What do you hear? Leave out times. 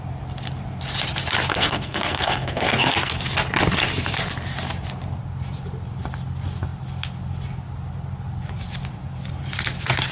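A sheet of origami paper rustling and crinkling with sharp crackles as it is folded and creased by hand.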